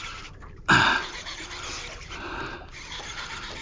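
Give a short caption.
A steady low rumble.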